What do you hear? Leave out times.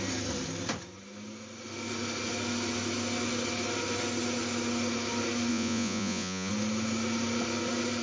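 Electric blender motor running steadily with a whine, blending apple, tomato, celery, ginger and lemon into a smoothie.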